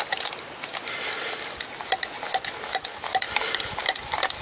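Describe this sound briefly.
Metallic clicking and clinking from a hand-operated wedge-bolt removal tool being worked on an old rusty bolt set in rock.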